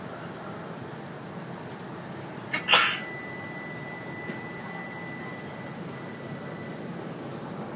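Steady low noise inside the cabin of an E2-series Shinkansen. A sharp double knock comes about three seconds in, followed by a thin steady high beep lasting about four seconds.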